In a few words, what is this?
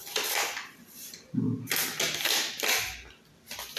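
paper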